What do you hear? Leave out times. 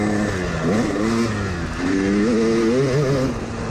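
A Yamaha YZ dirt bike's engine, heard from onboard while riding hard on a sand trail. The revs climb and drop again and again as the rider works the throttle and gears, over steady wind and tyre noise.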